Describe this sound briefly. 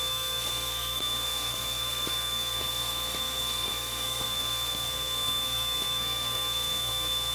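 Steady cockpit drone of a Cessna 172N gliding down final approach to landing.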